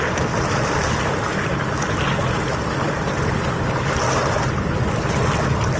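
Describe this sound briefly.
Wind on the microphone and water lapping, with a steady low boat-engine hum underneath.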